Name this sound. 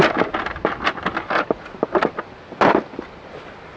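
fuse holder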